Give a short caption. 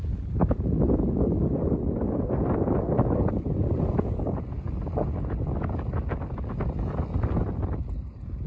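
Wind buffeting the microphone on an open beach.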